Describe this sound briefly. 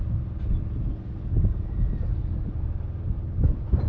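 Steady low rumble and hum of a fishing boat's motor, with wind buffeting the microphone and a few light knocks.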